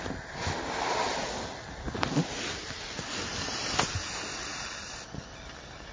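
Wind rushing on the microphone, with a few light knocks as the camera is handled; the rush drops away about four and a half seconds in.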